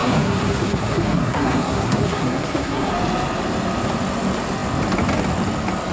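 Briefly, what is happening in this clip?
Hydraulic boat trailer rolling over wet asphalt behind a farm tractor: a steady rumble and rattle of the rig, with the tractor's diesel engine running ahead.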